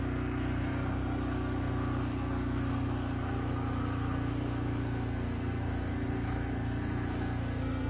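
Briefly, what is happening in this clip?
Quad bike (ATV) engine running steadily as it is ridden along.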